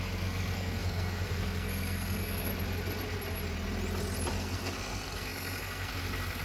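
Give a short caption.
Diesel engine of a Komatsu D20 bulldozer running steadily.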